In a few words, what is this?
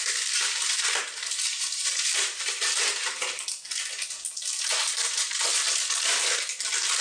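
bubble wrap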